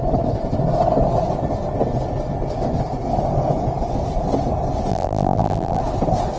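Typhoon wind and rain making a steady low rumble, with the wind buffeting the microphone.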